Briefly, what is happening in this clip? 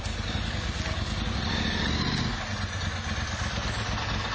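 Motorcycle engine running as the bike pulls in.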